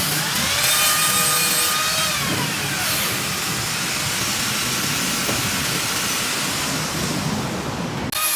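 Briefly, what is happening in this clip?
Handheld angle grinder with an abrasive disc grinding stainless steel tubing.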